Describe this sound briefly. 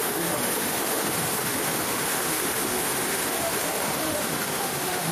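Steady rattling hiss of model trains running on the layout's track, mixed with the room's background noise.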